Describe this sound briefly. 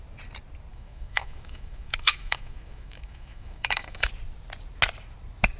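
Several sharp clicks and clacks from a SIG P320 Spectre Comp pistol being worked by hand, such as racking the slide and handling the magazine while clearing a jam.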